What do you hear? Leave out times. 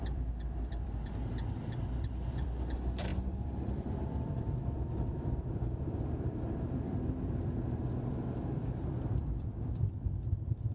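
A car driving through city streets: a steady low rumble of engine and road noise.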